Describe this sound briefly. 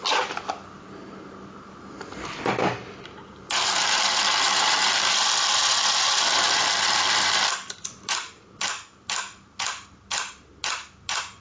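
Plastic and metal clicks and knocks from a Super 8 film cartridge, batteries and a Bauer C 4 Super camera being handled and its battery compartment opened.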